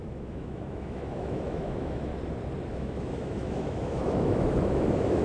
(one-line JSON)
{"title": "Allée Lecourtois, Saint-Pair-sur-Mer, France - 008 AMB MER ST PAIR SUR MER GROSSES VAGUES MIX PRE 6 HAUN MBP 603 CARDIO ORTF", "date": "2021-05-26 17:39:00", "latitude": "48.81", "longitude": "-1.57", "altitude": "6", "timezone": "Europe/Paris"}